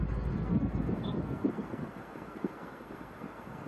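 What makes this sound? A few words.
train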